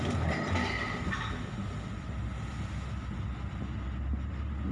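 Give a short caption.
Steel hull of the ferry Raja Basa I grinding and crunching against a dock fender as it rams and damages it.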